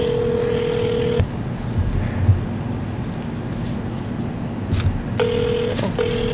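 A smartphone on speaker plays the ringback tone of an outgoing call that has not yet been answered: a steady buzzing ring lasting about two seconds at the start, a pause of about four seconds, then the ring again about five seconds in.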